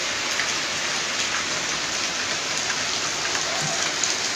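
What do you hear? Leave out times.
Heavy monsoon rain falling steadily: a dense, even hiss with many small sharp drop taps.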